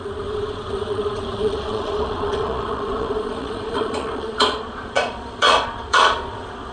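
Steel bolt and nut clinking against a steel trailer spring bracket as the bolt is fitted by hand. Four sharp metallic clicks about half a second apart come in the second half, over a faint steady hum.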